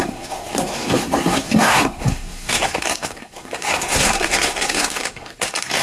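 Plastic anti-static bag crinkling and rustling as it is handled, mixed with cardboard box handling: scrapes and light knocks.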